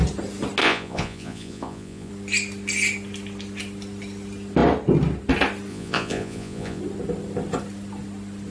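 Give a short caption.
A thin tool scraping and prying under the glued badge of a Commodore C64C's plastic top case.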